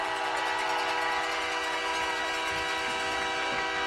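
A horn sounding one steady chord of several tones, held without a break.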